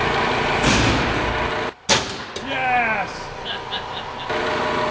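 CNC milling machine full-slotting through a steel vise with a large end mill, a steady loud cutting noise. About two seconds in it breaks off, giving way to a sudden loud hit and a few falling tones, and the steady machining sound returns near the end.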